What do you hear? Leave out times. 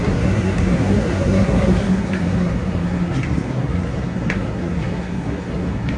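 Steady rumble of heavy road traffic with a low engine drone, and a few faint scattered ticks.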